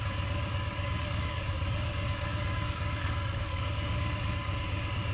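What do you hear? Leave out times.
Motorcycle engine idling steadily while stopped.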